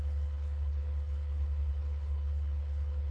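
A steady low hum with a faint, steady higher tone above it, unchanging throughout.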